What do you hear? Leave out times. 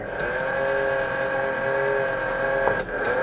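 Tiny electric motor and gearing of an N scale model road roller whining steadily.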